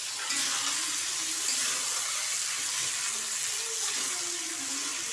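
Onions, tomatoes and spices frying with a steady sizzle in hot oil in a large aluminium kadhai while a spatula stirs them. A sharp knock of the spatula against the pan comes right at the start, and a louder one comes near the end.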